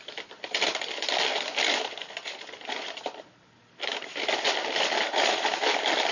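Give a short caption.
Brown paper bag rustling and crinkling as a hand rummages inside it for a folded number slip.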